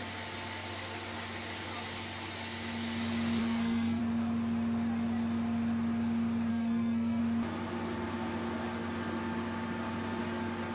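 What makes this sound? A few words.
steam locomotive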